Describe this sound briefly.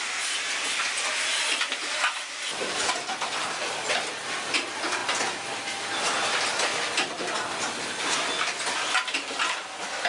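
Automatic switch assembly machine running: a dense, irregular clatter of clicks and rattles from the moving mechanisms and parts, over a steady hiss.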